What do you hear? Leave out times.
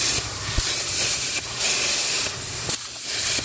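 Arccaptain Cut 50 plasma cutter's arc hissing steadily as the torch burns letters into a steel frame rail, with a few brief dips in the hiss.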